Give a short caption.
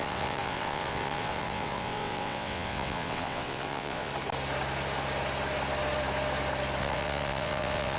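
Diesel engine of a heavy earthmoving machine running steadily at low speed.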